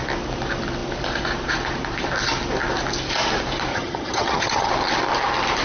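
Cardboard box of Jiffy cornbread mix being worked open by hand: scattered paper crinkling, rustling and tearing with small clicks, one sharper snap about three seconds in and busier handling near the end.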